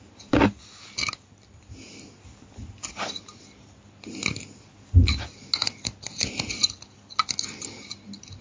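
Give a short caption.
Handling noises from a cane bassoon reed blank bound with brass wires: scattered small clicks, taps and scrapes.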